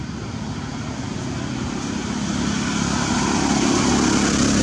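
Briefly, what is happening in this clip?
Steady low engine hum of motor traffic.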